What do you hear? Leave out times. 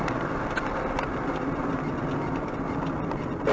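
Car driving along a road, heard from inside the cabin: steady engine and road noise.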